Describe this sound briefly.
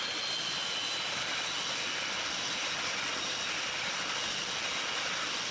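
Chainsaw cutting into a large wooden workpiece spinning on a lathe: a loud, steady high whine that sags in pitch several times as the chain bites into the wood. The sound breaks off and starts again abruptly a few times.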